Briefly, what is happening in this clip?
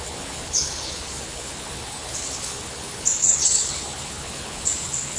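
Outdoor ambience.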